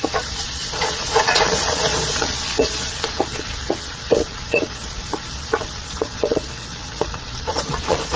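Crab pieces sizzling in hot curry oil in a pot, with a spoon scraping and clicking against a glass bowl as the last of the seasoning is scraped in: many sharp clicks over a steady hiss.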